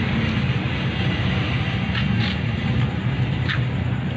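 A few sharp metal clicks as a hand tool works at the lock in the centre of a Honda XRM110 motorcycle's clutch drum. A steady low hum runs underneath.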